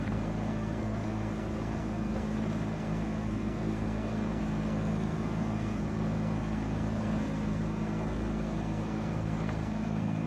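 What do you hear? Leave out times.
Outboard motor of a coaching launch running steadily, heard from on board as a constant engine hum.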